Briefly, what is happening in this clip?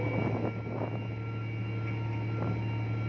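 Steady low drone of a ship's engine.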